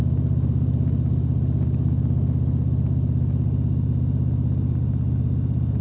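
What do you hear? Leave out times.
Touring motorcycle's engine running steadily at an even cruising speed, with road and wind noise, heard from the rider's seat.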